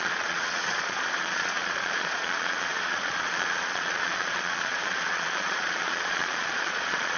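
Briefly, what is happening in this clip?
Steady rushing water, unbroken and even throughout.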